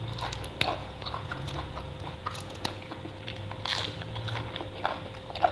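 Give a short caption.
A person chewing raw shrimp and fresh leafy greens, giving many short, irregular crunches and bites. A faint steady hum runs underneath.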